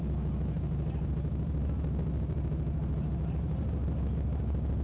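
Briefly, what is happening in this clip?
Hot-rod V8 running loud through open, unmuffled headers, its pitch shifting a few times early on, with clusters of sharp pops as it backfires and spits fire out of the carburetor.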